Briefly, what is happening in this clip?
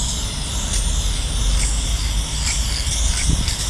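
Aerosol spray paint can hissing as paint is sprayed onto a wall, in long bursts with a few brief breaks. A steady low rumble runs underneath.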